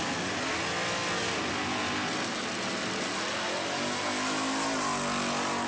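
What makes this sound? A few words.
car engine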